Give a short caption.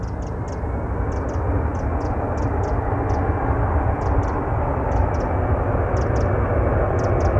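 Aircraft approaching.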